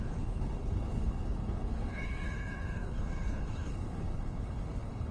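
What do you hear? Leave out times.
Brown tabby-and-white cat meowing in a high, cute voice.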